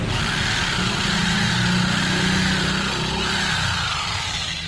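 Mailtank SH29 electric jigsaw switched on about a third of a second in, running unloaded with its blade in the air at its single full speed, a steady high motor whine with a blade-stroke hum.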